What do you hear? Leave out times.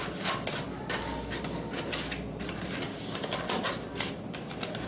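Puzzle-lamp pieces rubbing and clicking against one another as they are flexed and hooked together.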